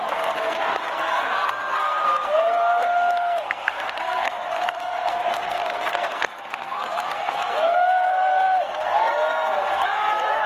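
Large concert crowd cheering and applauding, with many voices whooping in drawn-out shouts that rise and fall in pitch.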